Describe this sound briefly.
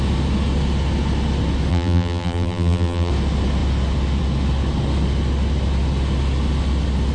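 A light aircraft's engine and propeller droning steadily, heard from inside the cabin during the landing approach.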